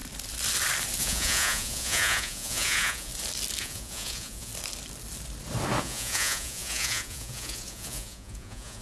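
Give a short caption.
Dry, crispy shredded soap crushed and squeezed by hand, crunching and crackling.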